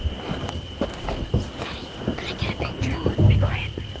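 People whispering, with scattered light clicks and a steady high-pitched tone underneath.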